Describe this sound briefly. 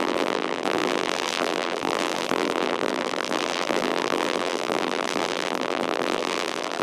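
Aerial fireworks display going off overhead: a dense, near-continuous barrage of bangs and crackles.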